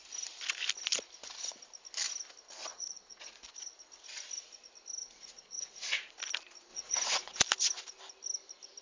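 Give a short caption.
Juvenile sunbird calling.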